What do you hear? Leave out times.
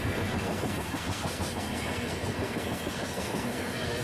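Freight coal cars rolling past close by: a steady, loud rumble and rattle of steel wheels on the rails, with a faint high squeal from the wheels.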